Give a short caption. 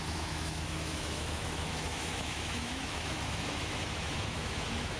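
Cars wading slowly through knee-deep floodwater.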